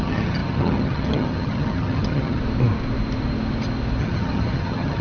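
Steady machine drone with a low hum: the background noise of an auto repair shop. A few faint light clicks over it.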